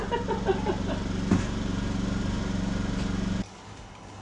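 A small engine runs steadily at an even pitch, then cuts off abruptly about three and a half seconds in.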